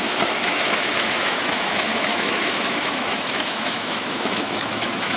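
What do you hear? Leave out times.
Model railway coal wagons rolling along the track behind a model steam locomotive: a faint, steady rattle of metal wheels on rails with many fine ticks.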